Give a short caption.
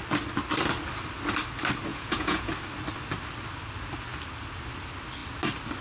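Doll packaging being pried apart by hand.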